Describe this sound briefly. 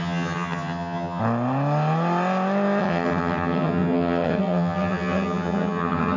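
Renault Clio rally car's four-cylinder engine at full throttle.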